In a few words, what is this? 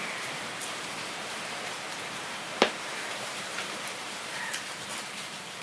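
steel plate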